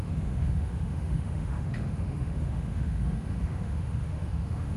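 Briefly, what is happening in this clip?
Train carriage running at speed, heard from inside: a steady, loud low rumble of the train on the track.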